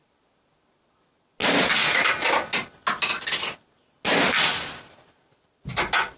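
Two .22 rimfire smallbore rifle shots on a 50 m running-target range, about two and a half seconds apart. Each is a sharp crack with a rattling tail that dies away within about a second. A few fainter, sharper knocks follow near the end.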